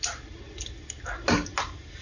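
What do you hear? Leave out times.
A metal ladle spreading minced-meat sauce in a lasagna baking tray: scattered light clicks and taps.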